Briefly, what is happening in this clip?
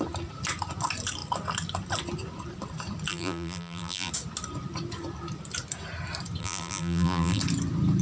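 Close-up chewing and wet mouth sounds of someone eating rice, dal and vegetable curries by hand, with frequent sharp clicks and light scraping of fingers mixing food on a steel plate.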